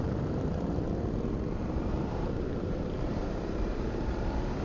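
BMW F850 GS Adventure's 853 cc parallel-twin engine pulling hard as the bike accelerates from a crawl, heard from the rider's seat amid other motorcycles of the group pulling away.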